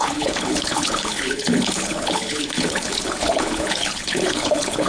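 Water running from a bathroom tap into the sink, with irregular splashing as water is cupped and splashed onto a lathered face to re-wet it for another razor pass.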